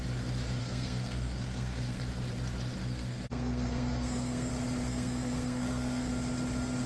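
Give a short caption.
Case 830 tractor running at a steady speed to drive a Gehl silo blower, with chopped corn being fed into the blower's hopper from a chopper box.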